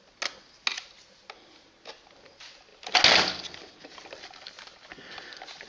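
Handling noises from a plastic toy robot and a cardboard insert: a few light clicks, a louder knock with a crackle about two and a half seconds in, then faint rustling and ticking.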